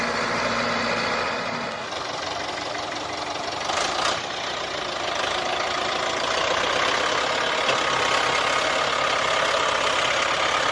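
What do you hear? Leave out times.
Ford 6600 tractor's three-cylinder diesel engine running steadily under load, hauling a loaded trailer through deep mud.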